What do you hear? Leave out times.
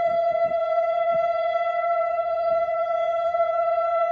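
ACA Quadren outdoor warning siren sounding a steady Alert tone, one held pitch at an even level. Fainter tones glide up and down underneath it.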